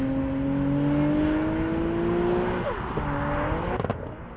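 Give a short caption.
Nissan Skyline GT-R R32's twin-turbo RB26DETT straight-six under full-throttle acceleration through the gears. The engine pitch climbs in each gear and drops at each upshift, the climbs growing longer in the higher gears.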